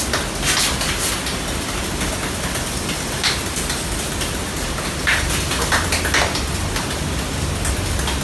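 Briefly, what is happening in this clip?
Hands massaging a man's forehead and scalp, making scattered soft clicks and taps of skin and fingers.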